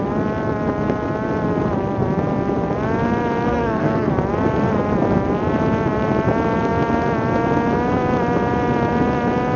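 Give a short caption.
Parrot Disco fixed-wing drone's electric motor and rear pusher propeller whining in flight.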